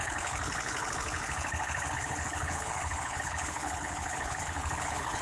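Diesel engines of two Eicher 242 tractors running under load as they pull against each other, a steady rapid chugging with no pauses.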